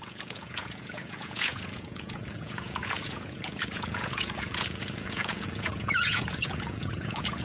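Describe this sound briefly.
A small fishing boat's steady low drone with water sloshing, overlaid by scattered clicks and rustles as a three-ply nylon gill net is pulled in by hand over the gunwale.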